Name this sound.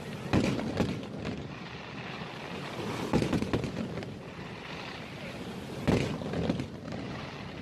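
fireworks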